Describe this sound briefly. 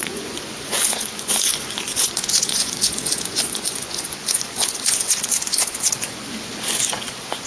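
A skunk gnawing and chewing a raw carrot: sharp, irregular crunches and bites, coming in quick clusters.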